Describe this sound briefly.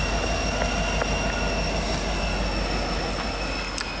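Diesel freight locomotive moving slowly, its engine giving a steady deep rumble.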